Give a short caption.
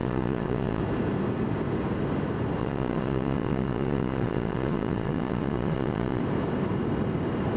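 Helicopter cabin noise in steady cruise flight: a constant low rumble of rotor and engine heard from inside the cabin, with a faint steady whine above it.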